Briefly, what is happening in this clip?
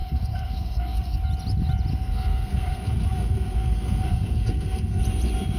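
Japanese level-crossing warning bell ringing in a steady, rapid repeat over a constant low rumble.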